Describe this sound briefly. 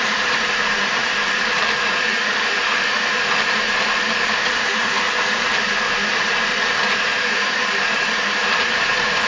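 ELEGOO Centauri Carbon CoreXY 3D printer printing: a steady whir of fans and motors with several steady whining tones running through it.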